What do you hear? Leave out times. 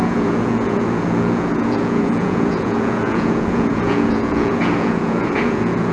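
Electric commuter train standing at the platform with its doors open, its onboard equipment giving a steady, even hum.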